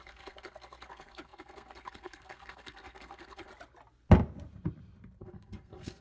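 A glass mason jar of avocado dressing shaken hard by hand, the liquid sloshing rapidly for about four and a half seconds. Then one loud knock and a few clicks as the metal screw lid is worked loose.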